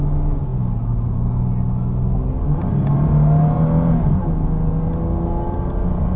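A Toyota Tacoma's 3.4-litre V6 engine, heard from inside the cab, revving hard under acceleration. Its pitch climbs, then drops back about four seconds in as the automatic transmission shifts up.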